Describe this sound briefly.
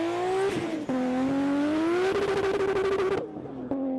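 Toyota Supra MK4's 2JZ straight-six engine accelerating hard from a launch.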